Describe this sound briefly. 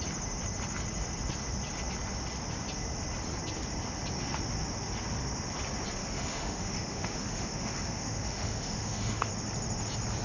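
Insects singing in a steady, unbroken high-pitched chorus, over a low background rumble and faint footsteps on a dirt path.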